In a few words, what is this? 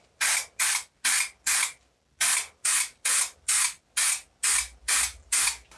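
spray paint can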